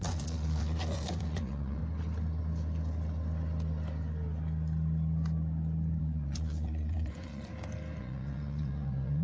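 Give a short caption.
A steady low mechanical hum, like an engine or motor running nearby, with a few sharp clicks and taps of hands working plastic clips on the coolant pipes.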